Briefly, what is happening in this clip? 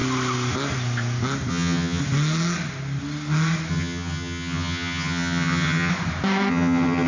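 BMW E30 rally car driven hard, its engine revving up and dropping back again and again through gear changes and corners, with tyres squealing.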